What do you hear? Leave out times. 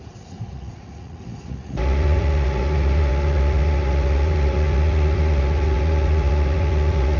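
Engine of a 1999 Landquip self-propelled crop sprayer, heard from inside its cab, running at a steady speed with a loud, even drone.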